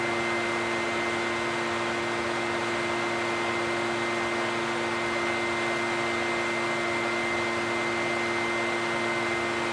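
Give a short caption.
Echo backpack leaf blower's two-stroke engine running at a constant speed, a continuous rush of air with a steady hum and whine that never changes.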